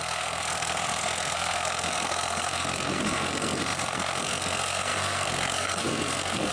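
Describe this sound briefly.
New Holland tractor's diesel engine running steadily under load while pulling a tine cultivator through the soil.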